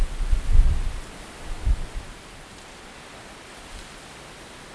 Επαρ.Οδ. Φιλώτας - Άρνισσα, Αντίγονος 530 70, Ελλάδα - Storm
Record by: Alexandros Hadjitimotheou
Περιφέρεια Δυτικής Μακεδονίας, Αποκεντρωμένη Διοίκηση Ηπείρου - Δυτικής Μακεδονίας, Ελλάς